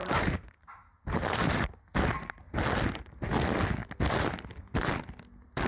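Brush strokes on a microphone's foam windscreen, heard very close: a run of rustling, scratching sweeps, a little more than one a second, each cut off by a short gap.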